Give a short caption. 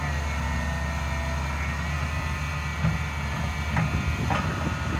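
Diesel engine of a Daewoo 130W-V wheeled excavator running steadily while it digs soil.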